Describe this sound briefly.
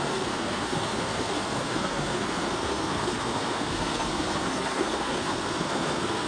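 Stream water rushing and splashing over rocks in a shallow rocky creek: a steady hiss of whitewater.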